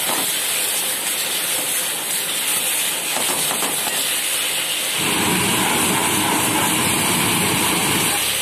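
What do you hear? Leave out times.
Chilli chicken stir-frying in a wok over a gas burner, a steady sizzling hiss.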